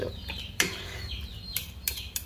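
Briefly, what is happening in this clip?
Birds chirping over and over in short, quickly falling high notes, with scattered light clicks of chopsticks and a spoon against the plate as garlic paste is pushed onto the meat.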